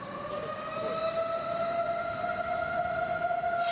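Fire engine siren wailing: one long tone that rises slowly over the first couple of seconds and then holds steady.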